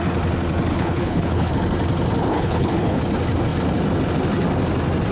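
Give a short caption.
Small fishing boat's engine running steadily at an even, unchanging pace.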